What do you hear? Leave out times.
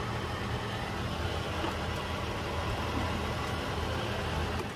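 Chicken cooking in a nonstick pan: a steady hiss over a low hum.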